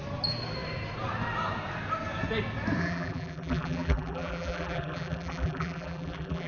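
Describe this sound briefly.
Dodgeballs being thrown and bouncing, with irregular sharp thuds and smacks throughout, mixed with players shouting across a large echoing hall.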